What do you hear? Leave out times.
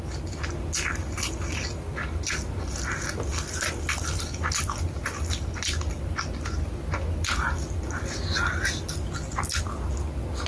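Close-miked chewing of crispy battered fried chicken, with scattered sharp crunches throughout.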